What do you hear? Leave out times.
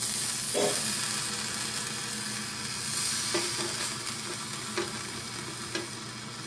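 Small round slices of ham sizzling in a hot miniature metal pan.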